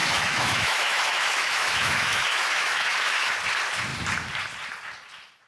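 Large audience applauding steadily, fading out near the end and then cut to silence.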